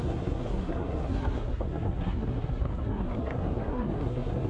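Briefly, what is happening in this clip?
Steady wind rushing over the microphone, mixed with the road and engine noise of a moving vehicle.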